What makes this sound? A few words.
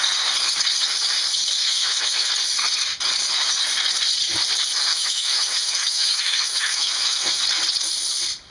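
air blow gun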